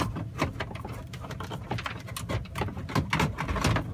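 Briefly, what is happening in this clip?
Scattered light clicks of hand work on a pickup's dashboard as the instrument cluster's Torx screws go in.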